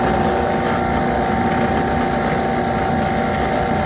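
Skil benchtop drill press motor running steadily at a low speed setting, a constant whine over a hum, while the bit is fed down into a soft aluminium panel.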